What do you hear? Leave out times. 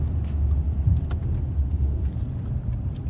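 Car cabin road noise and engine rumble while driving.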